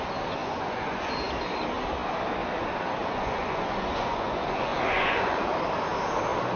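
Airbus A320 jet engines at takeoff power as the airliner accelerates down the runway: a steady, distant rushing roar that grows a little louder about two-thirds of the way through.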